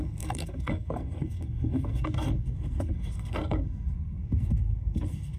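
Handling sounds from an old cabin air filter being pulled out of its plastic frame: scattered scrapes and clicks of the plastic and the pleated filter, with one sharper click near the end, over a steady low rumble.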